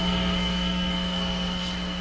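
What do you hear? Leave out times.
Steady low electrical hum with a faint high whine over it, slowly fading out.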